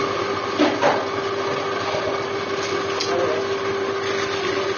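Eating sounds, with two short, sharper chewing or biting sounds about half a second in, over a steady machine hum.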